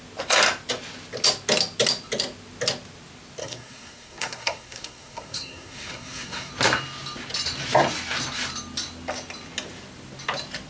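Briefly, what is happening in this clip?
Sharp clicks and light clatter of a domestic knitting machine's metal latch needles and a plastic needle pusher, as stitches are hung onto the needle hooks and the needles are pushed into position.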